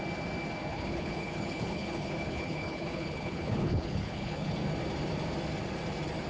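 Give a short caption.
Steady, loud noise of ground machinery around a parked airliner.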